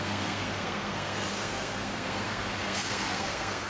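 Steady background hiss with a low, even electrical hum, and a brief brighter hiss about three seconds in.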